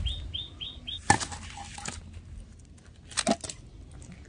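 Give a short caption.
A cleaver striking and prying at the charred husk of a coconut roasted in the embers.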